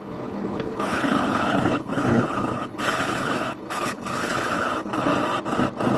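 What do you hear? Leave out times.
A hand-held turning chisel scraping and cutting a spinning wooden blank on a wood lathe, a steady rasping shave with many brief breaks where the tool eases off the wood.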